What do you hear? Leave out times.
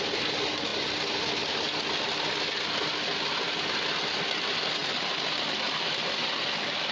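Automatic rice washing machine running steadily, its motor humming while wet rice and water gush from the outlet pipe and splash into a tub of water.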